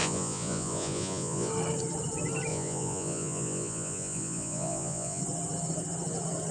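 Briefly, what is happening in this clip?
A black-winged kite leaving its nest.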